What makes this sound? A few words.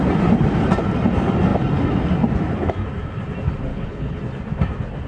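steam train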